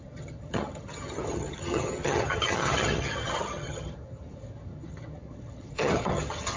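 Glass baking dish sliding onto a wall oven's wire rack with a scraping clatter about one and a half to two and a half seconds in, then the oven door swung shut with a sharp thud about five and a half seconds in.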